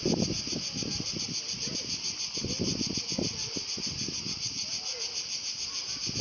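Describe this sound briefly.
Chorus of cicadas in pine trees, a steady high, rapidly pulsing buzz, over an uneven low background noise that comes and goes.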